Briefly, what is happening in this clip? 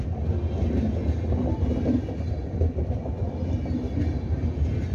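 Express passenger coaches rolling past at speed, their wheels rumbling and clattering over the rail joints, while the WAP7 electric locomotive's horn sounds continuously ahead of them.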